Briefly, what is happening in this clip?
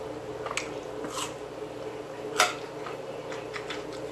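Metal spoon and fork clinking and scraping against a bowl and a dinner plate while eating.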